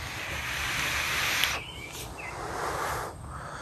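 A drag on a vape device: a faint airy hiss of air drawn through the mouthpiece for a little under two seconds, then a softer breath out of the vapour.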